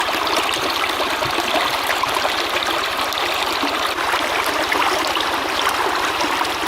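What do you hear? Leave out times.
Shallow rocky stream running steadily over stones.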